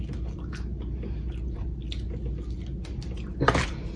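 Chewing fried chicken wings close to the microphone: soft, quiet mouth noises with small crackles of crispy breading, and one louder sharp crunch or clack nearly four seconds in.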